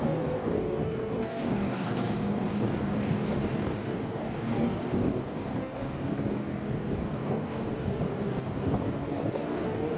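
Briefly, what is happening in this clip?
A continuous procession of racing cars passing, their engine notes overlapping and climbing again and again in pitch as each car accelerates out of the corner and pulls through the gears.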